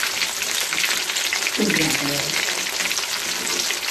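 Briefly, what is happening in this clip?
Chicken pieces deep-frying in hot oil, a steady sizzle with fine crackling throughout.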